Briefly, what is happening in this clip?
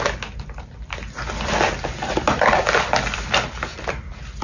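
Plastic packaging crinkling and rustling as it is handled, in irregular spells with small clicks.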